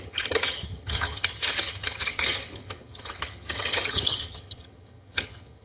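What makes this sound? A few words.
plastic bag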